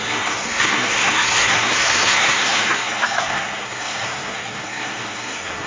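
Water splashing and sloshing in a shallow pool as children push and roll inflatable water-walking balls through it, with a louder surge of splashing about half a second in that lasts around two seconds.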